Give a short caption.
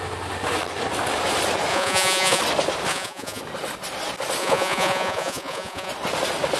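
An Irish Rail 071 class diesel locomotive.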